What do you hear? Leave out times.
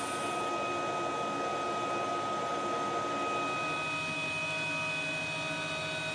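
Steady whine and rush of a CH-53K King Stallion's turbines running on the ground while it is refuelled, several high-pitched tones held over the noise.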